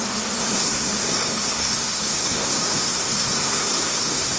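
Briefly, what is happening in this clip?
Tap water running steadily into a container as it fills, a continuous rushing with a low hum beneath it.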